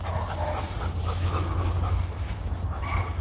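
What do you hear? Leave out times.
A dog panting as it trots at heel, over a steady low rumble.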